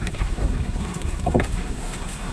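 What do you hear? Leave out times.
Wind rumbling on the microphone, with scattered knocks and rustles from hands hauling a fishing net aboard a wooden outrigger boat.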